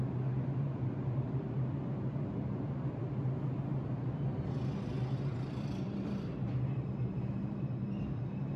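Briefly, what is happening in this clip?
R142-family New York City subway train running through the station: a loud, steady rumble of wheels on rail with a low motor hum.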